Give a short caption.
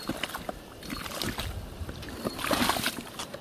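Shovel working wet mud and shallow water in a drainage trench.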